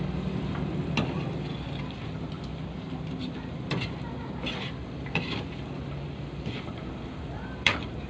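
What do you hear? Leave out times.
Green papaya strips and pork stir-frying in a wok: a steady sizzle, broken by irregular clicks and scrapes of a utensil against the pan as the vegetables are stirred.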